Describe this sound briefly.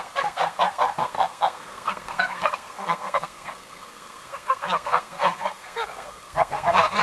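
Domestic geese honking in two long runs of quick, short calls with a brief pause between.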